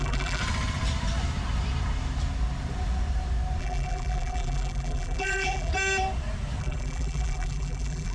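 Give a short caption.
Vehicle horns honking repeatedly in slow street traffic.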